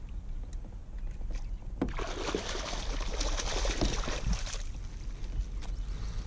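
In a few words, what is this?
fish splashing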